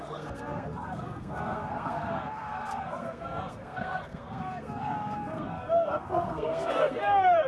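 A group of Marine Corps recruits shouting over one another, with a man's loud yelling near the end.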